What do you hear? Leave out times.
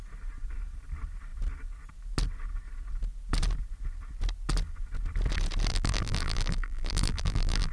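Downhill mountain bike rolling slowly, heard from a camera mounted on the rider: a heavy low rumble of wind on the microphone, with scattered sharp knocks and clicks from the bike's chain and frame.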